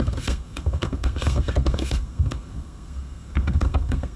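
Typing on a computer keyboard: a run of irregular key clicks, with a short pause a little past halfway before the clicking resumes.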